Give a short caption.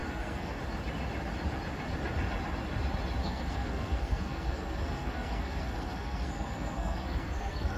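GB Railfreight Class 66 diesel locomotive (two-stroke V12) on a freight train, heard from a distance as it approaches.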